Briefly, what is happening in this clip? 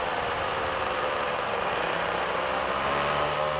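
Small mini moto engine revving up and dropping back again and again while lapping.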